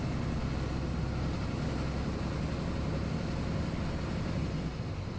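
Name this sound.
bus engine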